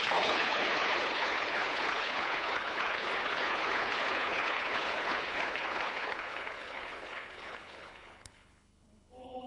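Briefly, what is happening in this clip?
Audience applauding.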